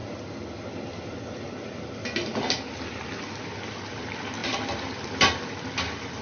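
Brinjal curry simmering in an iron kadhai on a gas flame, a steady bubbling hiss. A few sharp metallic clinks come about two to six seconds in, as the metal plate covering the pot is handled.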